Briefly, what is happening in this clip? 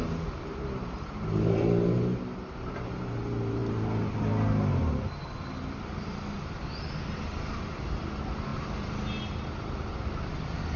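Dense, slow city traffic heard from a motorcycle: engines running and revving up and down nearby, with a car horn tooting.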